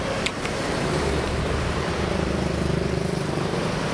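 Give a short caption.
Steady highway traffic passing close by, engines and tyres running continuously.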